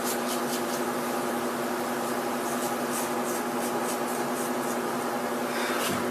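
Dashi straight razor scraping through lathered stubble on the neck in short, irregular strokes, several a second, with a steady hum beneath. One louder bump near the end.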